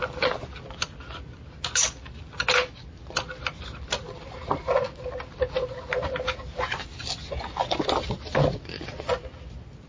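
Punched paper pages being worked onto twin-loop binding wire by hand: irregular light clicks, taps and rustles as the pages catch on the wire's loops, with a sharper knock about eight seconds in.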